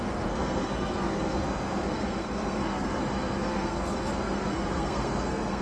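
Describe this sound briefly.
Steady in-flight cabin drone of a Boeing 777-300ER, the constant noise of jet engines and airflow heard from inside the cabin.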